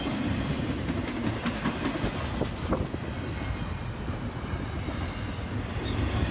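Double-stack intermodal freight train of container well cars rolling past at close range: a steady rumble of steel wheels on rail, with a few sharp clicks and knocks about one and a half to three seconds in.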